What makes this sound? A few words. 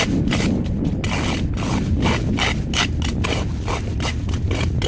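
hand tool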